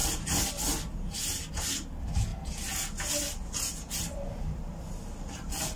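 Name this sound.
pastry brush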